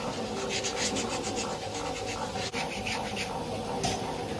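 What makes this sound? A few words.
foot scrubber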